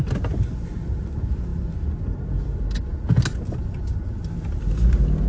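Steady low hum of a car running, heard from inside the vehicle, with a few light knocks, two of them about three seconds in.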